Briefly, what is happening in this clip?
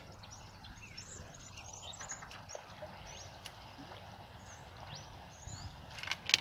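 Gusts of wind buffeting the microphone in irregular bursts.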